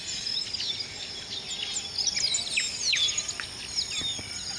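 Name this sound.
birds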